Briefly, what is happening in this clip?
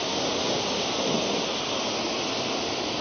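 High-pressure washer jet spraying a mini excavator's bucket, arm and cab windows: a steady hiss of spray with water splashing off metal and glass.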